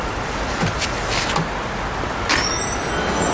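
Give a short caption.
Steady low rumble of city traffic.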